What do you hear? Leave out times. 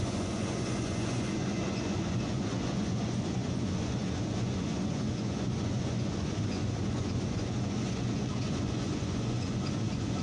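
Steady running noise inside a diesel locomotive's cab with the side door open: the engine drones and the wheels roll on the rails.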